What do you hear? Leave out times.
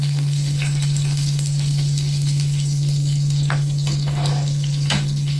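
Onion slices sizzling in a ridged grill pan on a gas stove, with scattered clicks and scrapes of a metal spoon lifting them onto a glass plate, over a steady low hum.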